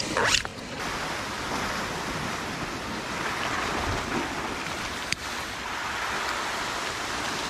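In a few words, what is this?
ocean waves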